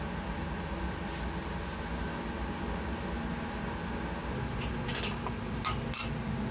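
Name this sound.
dishes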